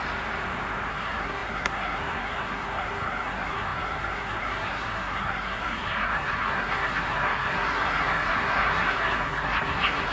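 Steady drone of a large car ferry's engines approaching across the water, growing a little louder partway through. Near the end comes a quick series of gull calls.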